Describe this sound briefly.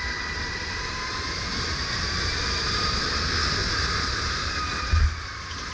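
Sodi RSX2 electric kart's motor whine, rising and falling in pitch as the kart speeds up on the straights and slows for the corners, over a steady low rumble. Three sharp thumps.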